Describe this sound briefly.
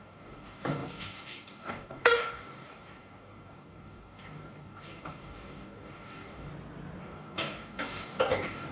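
Light, irregular clicks and taps of balsa wood strips being handled and set against a balsa wing frame on a cutting mat.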